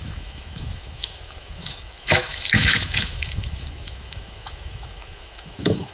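Wooden knocks as a long wooden pole is set down on a log frame: three knocks close together around the middle, the middle one the loudest, and one more near the end.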